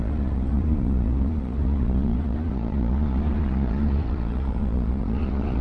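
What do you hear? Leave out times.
Motorcycle engine running at a steady idle, a constant low hum with no change in pitch.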